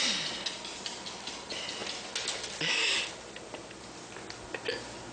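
Puppy tussling with a bra on a hardwood floor: two short rustling bursts, about a third of half a second in and about two and a half seconds in, a few light ticks, and a sharp click near the end.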